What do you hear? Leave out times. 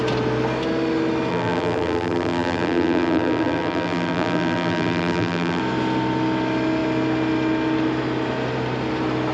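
ASV RT-75 compact track loader's diesel engine running steadily under hydraulic load as the loader arms lift a snow plow attachment.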